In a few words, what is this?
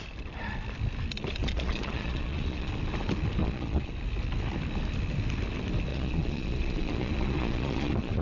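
mountain bike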